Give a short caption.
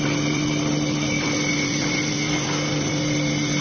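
L1530A CNC wood lathe cutting a turning wooden blank with its rotating multi-blade milling cutter head: steady machine whine with a dense cutting hiss and a few held tones.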